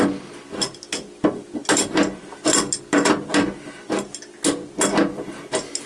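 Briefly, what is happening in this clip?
Adjustable wrench clicking and clinking on the metal nut of a copper water supply line as it is worked loose, in quick irregular taps of metal on metal.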